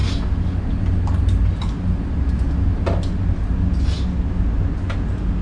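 Steady low rumble of an indoor range's ventilation. Over it come about six scattered sharp clicks and knocks from gear being handled at the shooting bench, none of them loud enough to be a shot fired nearby.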